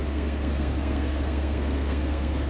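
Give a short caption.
Boat engine running steadily, a loud low drone throughout.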